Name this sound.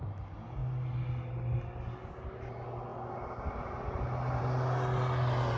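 sports car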